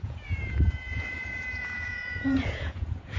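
A ginger-and-white cat gives one long, thin, high meow held at a steady pitch for about two seconds. A low thump comes right at the start.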